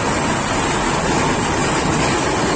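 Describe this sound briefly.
Indian Railways passenger train running at speed, heard from inside a coach at an open barred window: a steady, loud rushing rumble of wheels on the rails and air past the coach.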